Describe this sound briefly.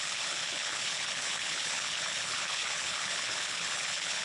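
Splash-pad fountain jets spraying and falling onto wet pavement: a steady hiss of running water.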